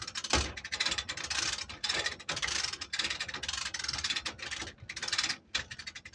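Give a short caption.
Lever chain hoist (come-along) being worked stroke after stroke: rapid ratchet clicking and chain rattle, with a few heavier knocks, as it pulls a heavy generator alternator along its base.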